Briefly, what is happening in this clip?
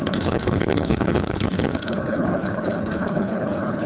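Wind rushing over the microphone of a camera on a road bike moving at about 20 mph, with tyre noise from the lane.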